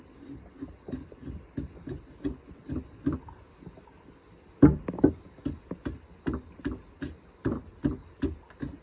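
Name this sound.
wood scraping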